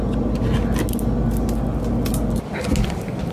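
Light clicks and taps of kitchen items being handled close to the microphone, over a steady low hum that drops away about two and a half seconds in; a louder knock near the end.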